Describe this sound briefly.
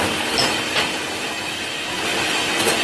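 Electric hand mixer running steadily at speed, its beaters whipping egg whites in a glass bowl while sugar is added.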